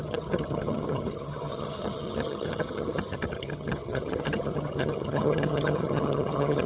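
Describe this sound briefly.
A scuba diver breathing underwater.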